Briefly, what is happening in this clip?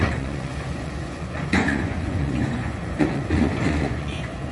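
Hydraulic excavator's diesel engine running steadily under load.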